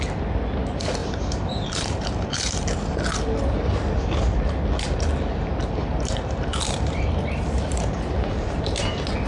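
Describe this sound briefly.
Close-up eating sounds.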